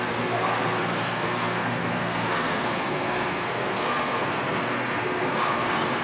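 Steady din of a tractor assembly plant floor: continuous machinery noise and hum, with some distant voices mixed in.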